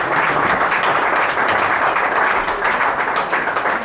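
Audience applauding, a dense, steady clapping.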